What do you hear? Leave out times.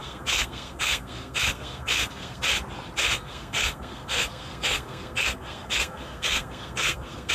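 Kapalbhati fire breathing through one nostril, the other held shut.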